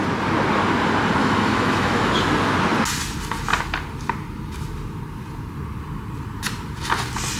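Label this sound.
rustling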